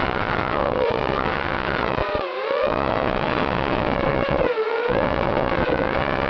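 Shendrones Krieger mini race quad in flight, heard from on board: its brushless motors and propellers whine over rushing wind, the pitch rising and falling with the throttle. Twice the throttle briefly drops away, about two and four and a half seconds in.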